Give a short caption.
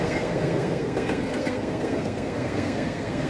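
Norfolk Southern freight train's intermodal well cars rolling past at close range: a steady rumble of steel wheels on rail, with occasional clacks over the rail joints.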